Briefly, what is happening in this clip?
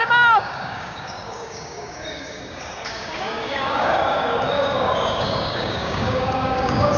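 Basketball game sounds in a large, echoing gym.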